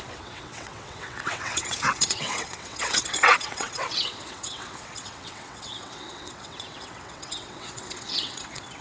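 A dog chewing on a wooden stick: a cluster of sharp cracks and crunches between about one and four seconds in, then a few fainter snaps.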